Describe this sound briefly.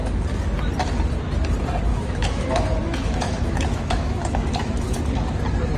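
Several horses' hooves clip-clopping at a walk, an irregular patter of hoof strikes.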